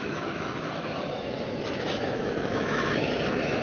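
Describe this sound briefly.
Handheld propane torch burning with a steady hiss while its flame heats the hub of a harmonic balancer so that it expands for fitting on the crankshaft.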